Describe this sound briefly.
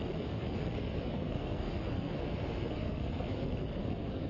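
Single-turbo Mazda RX-7's two-rotor rotary engine under power on a race track.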